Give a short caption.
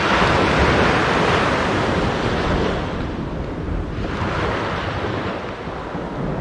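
Ocean surf: waves breaking and washing up in repeated swells of rushing noise with quieter lulls between, about five surges.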